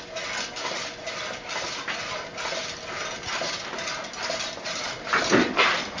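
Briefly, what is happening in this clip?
Homemade gravity wheel spinning, its metal arms and the pulley wheels riding the slides clicking and rattling in a rapid, steady rhythm.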